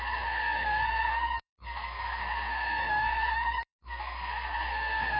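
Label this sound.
tyre squeal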